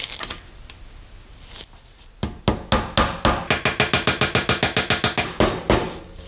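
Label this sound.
ratchet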